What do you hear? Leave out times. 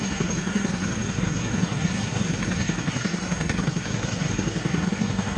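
RAF Boeing CH-47 Chinook helicopter running on the ground with both rotors turning: a steady rapid rotor beat under the steady high whine of its twin turboshaft engines.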